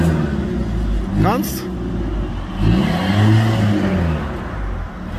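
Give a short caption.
Engine of a Pontiac Fiero-based Ferrari F355 replica, just started and standing, being revved again and again.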